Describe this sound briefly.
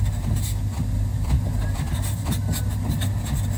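A pen writing Chinese characters on a sheet of paper: many short, irregular scratching strokes of the tip on the paper, over a steady low hum.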